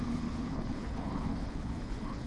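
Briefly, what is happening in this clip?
JR West 225-100 series electric train running along the line, a steady low rumble of wheels on rail and running gear.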